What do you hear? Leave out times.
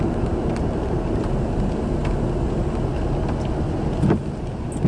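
Steady low rumble heard from inside a car.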